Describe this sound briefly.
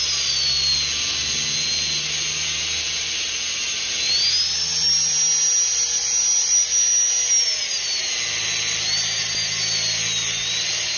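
Handheld angle grinder running continuously while its disc cuts along the edge of a fiberglass mould to open it. Its high whine rises and falls in pitch several times.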